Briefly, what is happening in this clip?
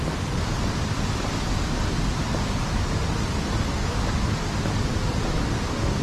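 Steady wind rumble on the microphone, with an even hiss above it and no distinct events.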